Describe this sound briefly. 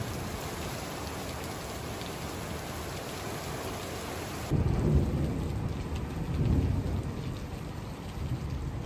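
Torrential downpour hissing steadily, with rolls of thunder.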